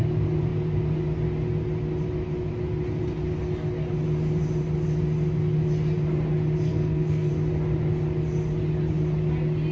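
Siemens S70 light rail car of the LYNX Blue Line running at a steady speed, heard from inside: a steady motor hum over the rumble of wheels on rail.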